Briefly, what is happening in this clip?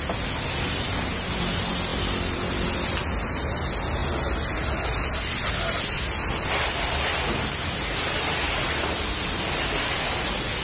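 Pressure washer spraying a jet of water onto the trailer's box panels: a steady hissing rush of water.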